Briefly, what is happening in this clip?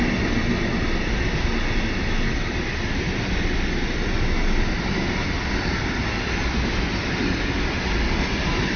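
Container freight train approaching and passing.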